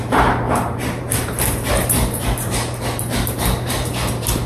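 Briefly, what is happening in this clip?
A Lhasa Apso's claws clicking and skittering on a hardwood floor as it scampers about, an irregular run of light ticks.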